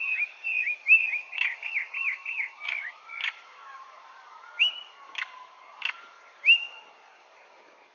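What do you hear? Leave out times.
Male European stonechat calling: short whistled "hweet" notes, each with a sharp upward flick, mixed with hard clicking "tak" notes.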